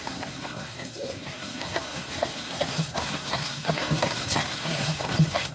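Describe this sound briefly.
Wire whisk beating baking powder into cake batter in a bowl.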